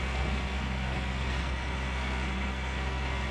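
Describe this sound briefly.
A vehicle's engine running with a steady low drone.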